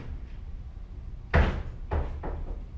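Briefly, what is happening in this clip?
A series of sharp knocks or bangs.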